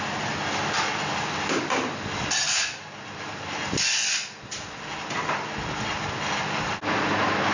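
Workshop handling sounds in a bronze foundry's ceramic shell room: scattered knocks and clatter with two short hissing bursts. After a brief break about six and a half seconds in, a steady hiss sets in.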